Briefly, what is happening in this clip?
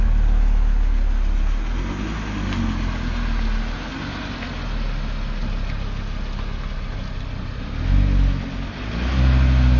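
Audi RS3's turbocharged 2.5-litre five-cylinder engine accelerating hard, its note climbing in pitch again and again as it pulls through the gears and dropping back between pulls.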